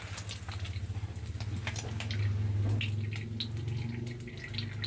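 Hot cooking oil crackling and sizzling in a wok as a fried egg omelette is held above it on a perforated skimmer, oil dripping back into the pan in quick irregular crackles, over a steady low hum.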